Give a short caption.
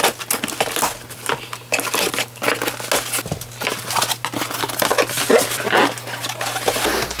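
A cardboard shipping box being opened by hand, its flaps and packing rustling and crinkling.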